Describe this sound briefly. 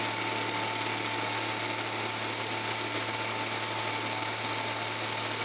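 Home-movie film projector running: a steady mechanical whir with a constant hum and a thin steady whine, unchanging throughout.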